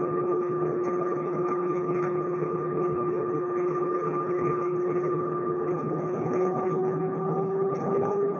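Airbus A320 jet engines heard from inside the cabin: a steady whine with a low hum under it. About five and a half seconds in, the engine pitch starts rising steadily as the engines spool up.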